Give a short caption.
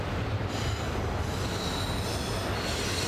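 Freight train rolling past close by with a steady low rumble, its wheels squealing on and off in high tones as they grind around the curve.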